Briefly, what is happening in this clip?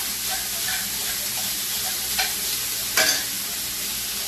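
Minced beef sizzling as it hits a hot stainless steel frying pan and is stirred, with metal spoon and bowl clinking and scraping against the pan.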